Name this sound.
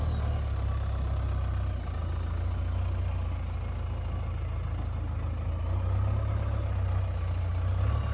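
backhoe loader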